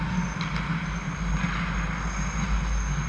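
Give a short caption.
Ice hockey rink sound during play: a steady low hum under the scrape of skates on ice, with occasional sharp knocks of sticks and puck.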